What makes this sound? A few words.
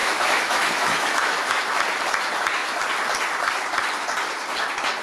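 applause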